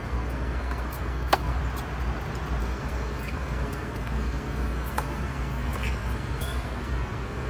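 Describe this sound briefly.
Tennis balls being struck by racquets and bouncing on a hard court: short sharp pops scattered through.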